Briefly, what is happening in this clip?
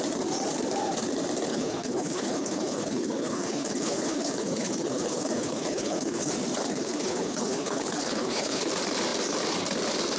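Loud, steady roar of a large football stadium crowd cheering.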